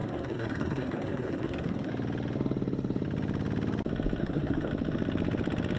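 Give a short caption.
Single-cylinder Kubota ZT155 diesel engine of a two-wheel walking tractor running steadily with a rapid knocking chug while hauling a loaded trailer.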